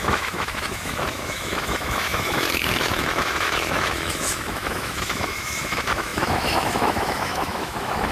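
Wind buffeting the microphone of a moving vehicle, with engine and road noise underneath, as it rides along at speed.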